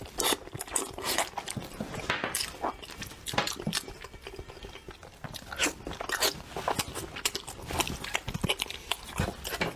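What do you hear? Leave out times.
A person chewing and gnawing braised spicy lamb trotter close to the microphone: wet smacking and sucking with many irregular clicks and crunches.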